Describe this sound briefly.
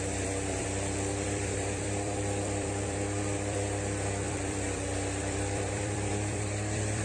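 Farm tractor engine running steadily at high revs.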